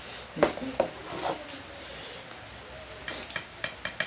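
Scattered small clicks and knocks of a plastic container and its lid and of steel dinner plates, with rubbing as hands mix food. A few sharp clicks come in the first second or so, and a quicker cluster of ticks comes near the end.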